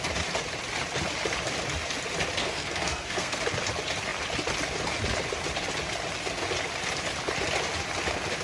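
Heavy hailstorm: hailstones and rain pelting a paved street, lawn and cars, a loud, steady rush packed with countless small sharp impacts.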